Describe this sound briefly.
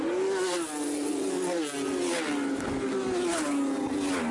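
Racing motorcycles at full throttle on a street circuit, several bikes in succession, their engines rising in pitch and falling off again over and over as they run through the gears and pass.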